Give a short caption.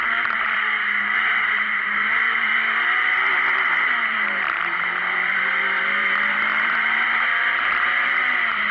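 Renault Clio Sport's four-cylinder engine heard from inside the car at racing pace, its revs rising and falling through the gears.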